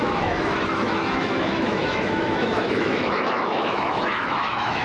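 Super Salto jet sailplane's small jet engine running in flight, a steady rushing jet noise that swells louder about two to four seconds in and eases near the end.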